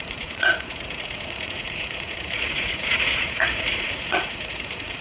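Plastic loose-powder jar with a sifter lid being shaken and tapped: four sharp plastic clicks, the loudest about half a second in, with a faint rustle of the powder shaking between them.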